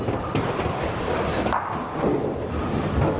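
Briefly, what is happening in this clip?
Duckpin bowling alley din: a steady rumble of balls rolling down wooden lanes, with a few sharp clacks of balls striking pins.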